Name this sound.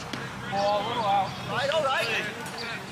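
baseball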